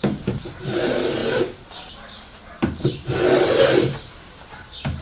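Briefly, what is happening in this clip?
Small block plane shaving the edge of a small piece of wood by hand.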